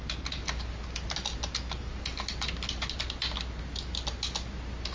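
Typing on a computer keyboard: quick runs of sharp keystrokes separated by short pauses.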